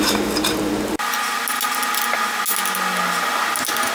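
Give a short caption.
Metal slotted spoon tapping and scraping against a ceramic bowl as cooked rice is pressed and packed into it: light, irregular clicks.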